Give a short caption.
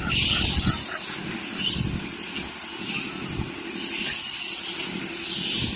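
Troop of rhesus macaques foraging in grain scattered on hard ground. Several bursts of hissing rustle come over a rough low rumble.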